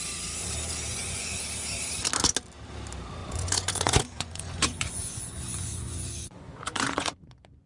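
Car tyre creeping over a plastic wind-up toy on asphalt, over a low engine hum and the hiss of the tyre on grit, with sharp plastic cracks and crunches as the toy is crushed, the loudest about three and a half seconds in. The sound drops away near the end, with a few more cracks.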